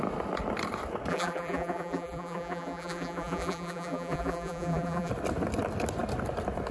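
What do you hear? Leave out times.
Skateboard wheels rolling over a tiled plaza, rattling across the tile joints, with sharp clacks of the board popping and landing and scraping as the board slides along a round metal rail.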